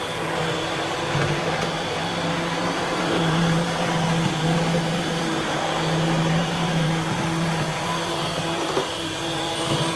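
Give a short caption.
N scale model locomotive running around the layout on quarter throttle (DCC speed step 31): a steady motor whir with wheel noise on the rails.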